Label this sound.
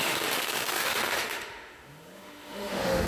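firecracker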